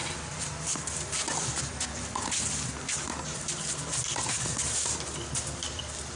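Tennis rally: a serve, then a run of sharp, irregular racket strikes on the ball and ball bounces on the court, with shoe scuffs between them, over a steady low rumble.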